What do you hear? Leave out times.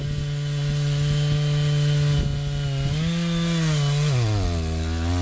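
Large two-stroke chainsaw cutting through a thick tree trunk at full throttle.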